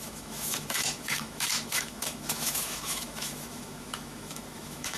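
A deck of tarot cards being handled by hand: a quick run of faint, sharp clicks and taps about half a second in, thinning to a few scattered clicks later.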